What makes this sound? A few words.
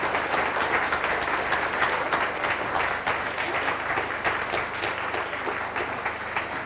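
applause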